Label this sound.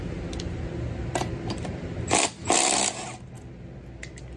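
impact wrench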